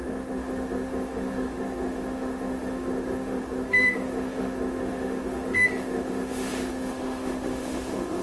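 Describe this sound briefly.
Hamilton Beach microwave oven humming steadily as it runs.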